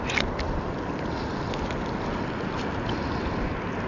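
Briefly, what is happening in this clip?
Strong wind buffeting the microphone over the wash of the sea, a steady, uneven rumble with a few sharp clicks.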